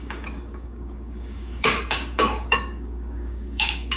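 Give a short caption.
A metal spoon clinking and knocking against ceramic bowls and glass jars as food is spooned from bowls into jars: scattered sharp clinks at irregular intervals, with short gaps between them.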